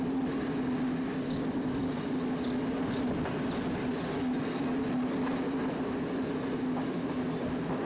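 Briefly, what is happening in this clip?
Passenger train running along the line, heard from aboard at a carriage window: a steady low drone over the rumble of wheels on the rails.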